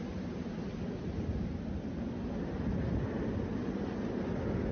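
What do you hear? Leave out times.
Hurricane-force wind and driving rain, a loud, steady rush with gusts buffeting the microphone.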